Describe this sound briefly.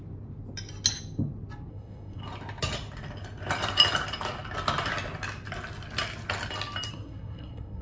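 Ice cubes clattering into a juicer's plastic juice jug, tipped from a metal cup, with clinks of metal and glass.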